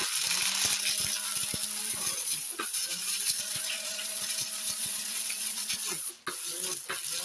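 Small electric blender grinding dried orange peels, run in three pulses of a few seconds each. Each time the motor spins up to a steady whine, while the hard bits of peel rattle and click against the blades and bowl.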